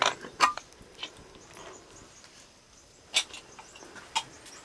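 A few sharp clinks and knocks of kitchen utensils: three close together in the first second or so, then two more spaced about a second apart later on.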